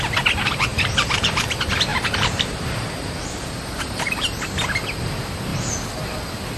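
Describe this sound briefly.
Bulbuls chattering and calling in repeated bouts of rapid notes, with quieter spells between the bouts.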